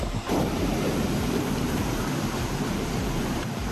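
Mountain stream rushing over rocks and boulders, a steady wash of running water.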